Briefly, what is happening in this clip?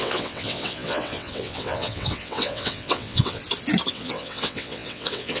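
A black sow and her piglets of the Cambodian Chrouk Kandorl breed grunting in their straw nest.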